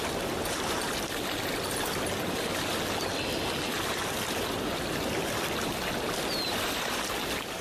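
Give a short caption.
Steady rush of wind and river water against a rocky bank.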